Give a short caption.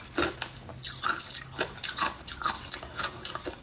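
Hard ice being crunched and chewed, mixed with a metal spoon clinking and scraping against a glass bowl of crushed ice, in a dense run of irregular short crackles.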